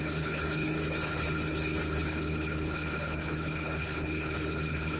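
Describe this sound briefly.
Electric-motor-driven transfer pump of a mobile diesel fuel polishing system, run through a variable frequency drive.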